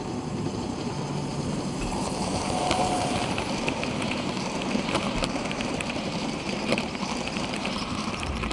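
N scale model passenger train rolling past close by: a steady rushing of metal wheels on the track that grows louder about two seconds in, with scattered light clicks throughout.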